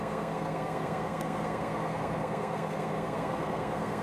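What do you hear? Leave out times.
Cargo ship's diesel engine running steadily as the ship gets under way, an even, unchanging drone.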